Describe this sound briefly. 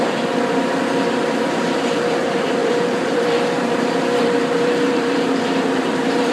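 Sawmill head rig machinery running with a steady hum.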